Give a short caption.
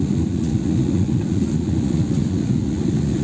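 Steady low rumble of engine and airflow noise inside a Boeing 737 airliner's cabin on final approach to landing.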